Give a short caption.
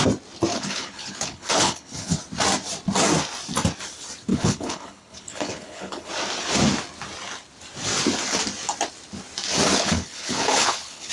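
Cardboard box being torn open and an item in bubble wrap pulled out.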